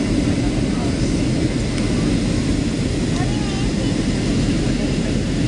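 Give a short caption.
Passenger airliner cabin noise in flight: the engines and rushing air make a steady low rumble. Faint voices come through now and then.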